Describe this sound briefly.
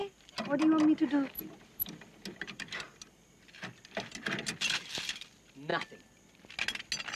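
Metal clinks and knocks of a car jack and wheel brace being worked by hand during a roadside tyre change.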